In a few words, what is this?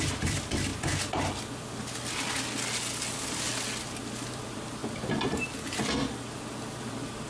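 hand patting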